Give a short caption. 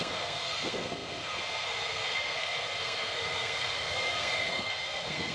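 F-15E Strike Eagle jets' twin engines running loud as the jets taxi and line up.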